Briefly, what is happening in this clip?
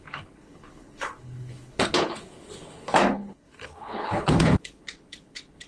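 Spoon scraping and tapping thick chocolate soufflé batter into ceramic ramekins, with a few louder knocks and clatter.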